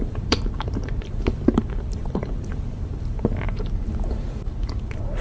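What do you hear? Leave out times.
Close-miked mouth sounds of eating soft chocolate ice cream: irregular wet smacks and clicks of biting and licking.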